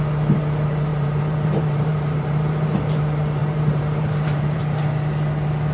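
A steady low electrical or machine hum, with a few faint light clicks scattered through it.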